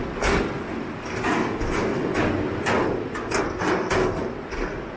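Footsteps knocking on the steel grating deck of a suspension footbridge, a sharp knock roughly every half second, unevenly spaced.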